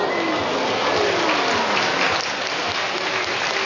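Audience applauding, with a low tone gliding downward underneath in the first half.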